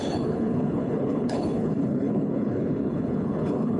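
Rounding hammer striking hot steel on the anvil while drawing out a taper: two ringing blows about a second and a half apart, then a fainter one near the end, over a steady loud background noise.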